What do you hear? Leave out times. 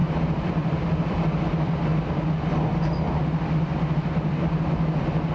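The inside of a New Jersey Transit electric commuter train car running at speed: a steady rumble with an even low hum.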